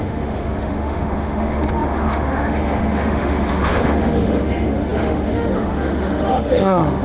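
Steady low rumble of open-air ambience, with people's voices talking over it from about two seconds in.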